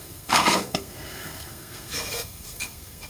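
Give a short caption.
Small clicks and rubbing from heater wires and a soldering iron being handled against the tube-socket pins of a metal amplifier chassis.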